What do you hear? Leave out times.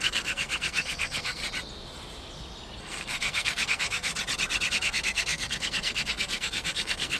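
Wooden hand-drill spindle spun back and forth between the palms, its tip rubbing in the notch of a fireboard to make a fire by friction.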